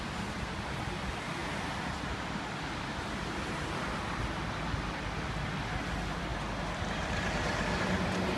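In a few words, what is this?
road traffic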